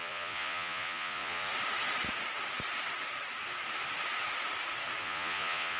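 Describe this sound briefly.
Heavy rain pouring down in strong wind, heard from under a tent canopy: a loud, steady rush.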